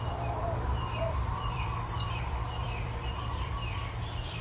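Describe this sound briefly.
Several birds chirping and twittering.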